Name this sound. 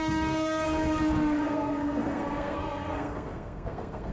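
freight train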